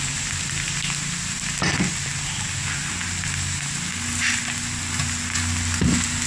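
Takoyaki balls sizzling faintly in an electric takoyaki pan, with scattered small crackles. Two sharp knocks stand out, the louder about two seconds in and another near the end.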